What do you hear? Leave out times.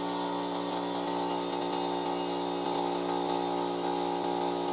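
Stanley 24-litre air compressor running steadily under load, its motor and pump giving an even, unbroken hum with several steady tones as it fills the tank from empty toward the 120 psi cut-off.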